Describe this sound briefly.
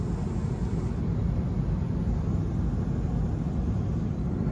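Steady low rumble inside the cabin of an Airbus A330 in flight: rushing air and the Rolls-Royce Trent 700 engines.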